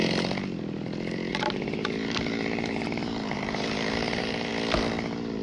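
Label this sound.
chainsaw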